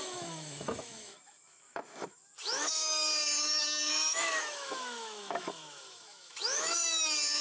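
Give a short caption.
Electric hand planer shaving the face of a hardwood board in about six passes: each time the motor whines up to speed, its pitch sags while the blades cut, and it winds down after the trigger is let go.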